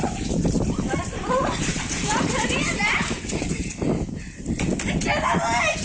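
Water from a garden hose splashing on concrete and on a child, with children shouting and squealing over it.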